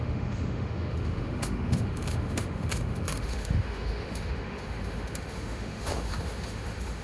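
Beach ambience: a steady low rumble of surf or wind, with a scatter of small sharp clicks, most of them between about one and a half and three seconds in.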